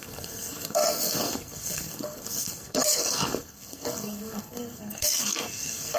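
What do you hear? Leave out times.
Metal spatula scraping and clanking against a large wok as a chopped meat and vegetable mixture is stirred and tossed, in irregular strokes.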